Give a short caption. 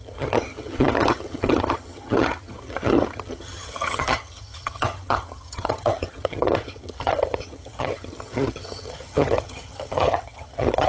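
Close-miked crunching and chewing.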